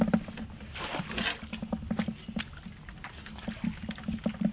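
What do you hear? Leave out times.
Freshly dipped smelt flopping and splashing in a plastic bucket of water: rapid, irregular knocks and splashes.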